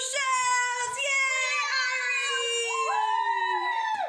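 A young girl's voice holding one long sung note that sinks slowly in pitch, with a second, higher child's voice joining in near the end.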